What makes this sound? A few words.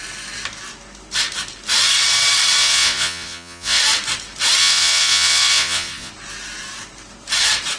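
robot motor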